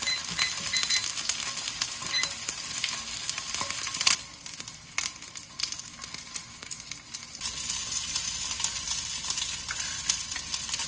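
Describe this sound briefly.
Food sizzling as it fries in a pan, with a steady hiss.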